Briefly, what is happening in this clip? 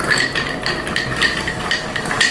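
Bar spoon stirring ice in a glass mixing glass: a quick, uneven run of light clinks with a bright ring. The cocktail is being stirred to chill it.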